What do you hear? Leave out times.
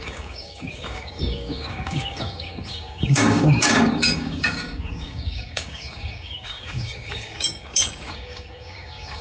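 Small birds chirping in the background.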